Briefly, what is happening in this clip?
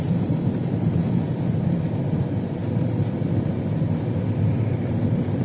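Steady engine and tyre noise of a car driving on a snowy street, heard from inside the cabin.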